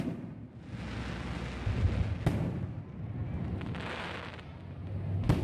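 Aerial firework shells bursting overhead: three loud bangs about three seconds apart, with a crackling hiss of the breaking stars between them.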